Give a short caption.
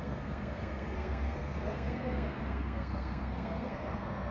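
Outdoor street noise.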